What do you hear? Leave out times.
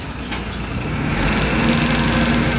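MAN TGM 26.340 truck's diesel engine running at raised revs to drive the side-loader arm's hydraulics as the arm grips and lifts a recycling bin.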